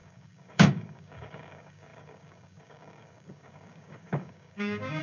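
Sharp clicks and knocks of a record being changed on a phonograph over a low hum, with the loudest knock about half a second in; near the end a fast big-band swing record with saxophones and brass starts playing.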